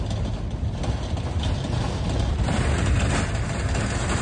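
Pickup truck driving along a dirt track, heard from the open bed: a steady low engine and tyre rumble, with a louder rush of hiss for a second or so about two and a half seconds in.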